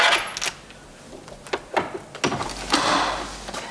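Clinking and rattling of small metal objects: a burst of rattling at the start, then several separate sharp clicks and clinks.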